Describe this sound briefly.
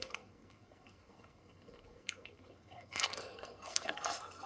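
A pen nib scratching and ticking across paper in short bursts of writing, with pauses between them.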